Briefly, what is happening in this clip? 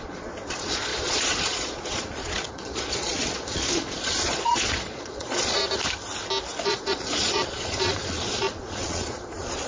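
Metal detector giving target tones as its search coil sweeps over leaf litter. First comes a string of short, faint low beeps.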